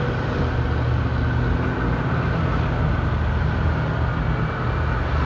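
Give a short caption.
Metro Gold Line light-rail train approaching from a distance: a steady low rumble and hum with a faint, steady high whine.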